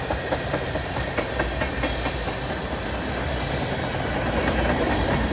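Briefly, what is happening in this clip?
Freight train of rail tank cars rolling past.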